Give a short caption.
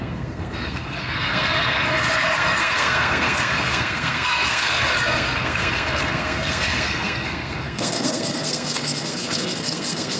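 Hand sanding and rubbing on a Jeep Wrangler's front fender, scuffing the bare repair area to prepare it for body filler. It comes in several stretches of steady scratchy rubbing that change abruptly at cuts.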